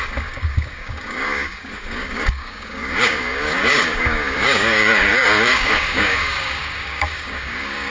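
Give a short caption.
KTM 200 XC two-stroke single-cylinder dirt bike engine revving up and down in repeated surges as it is ridden hard, with a few sharp knocks from the bike hitting bumps.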